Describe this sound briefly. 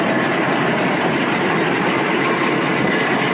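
Rotary water-well drilling rig running: a loud, steady machinery noise with faint steady whines above it.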